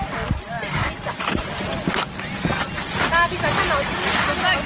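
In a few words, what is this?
children's voices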